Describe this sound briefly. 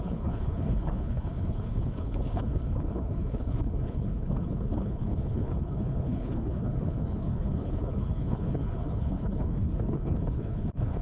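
Steady wind rushing over the microphone of a camera mounted on a road bike riding at speed, a dense low rumble throughout.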